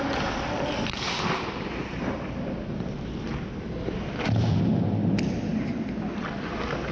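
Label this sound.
thud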